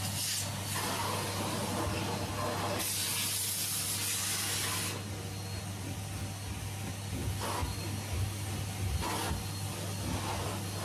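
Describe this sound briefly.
Vacuum cleaner running with its crevice tool: a steady motor hum under rushing air.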